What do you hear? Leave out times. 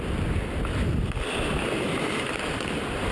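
Wind rumbling on a helmet-mounted action camera's microphone while skating.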